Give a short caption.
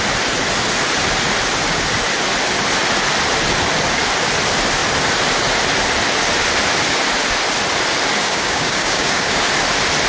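Heavy rain pouring down steadily: a dense, even hiss of falling drops.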